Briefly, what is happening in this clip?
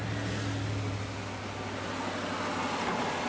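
Malibu Wakesetter 25 LSV's supercharged LT4 V8 running under way, with wind buffeting the microphone.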